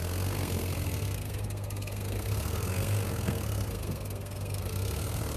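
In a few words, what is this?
tractor engine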